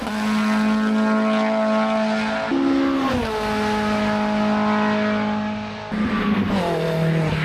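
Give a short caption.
Hill-climb race car's engine at full throttle on the approach.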